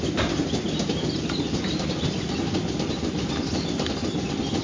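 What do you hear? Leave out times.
Steady machinery noise with continuous clatter and rattling.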